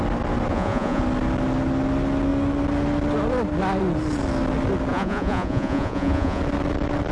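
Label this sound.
motorcycle engine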